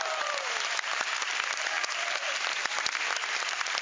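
Audience applauding, a dense, steady clapping, with a drawn-out call fading out in the first half second.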